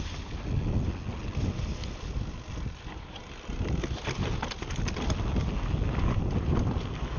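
Wind buffeting the action-camera microphone while a Propain Tyee full-suspension enduro mountain bike is ridden on a trail, with scattered clicks and rattles from the bike and tyres over the ground.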